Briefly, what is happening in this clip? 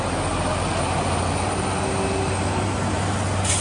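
Heavy excavator's large diesel engine working.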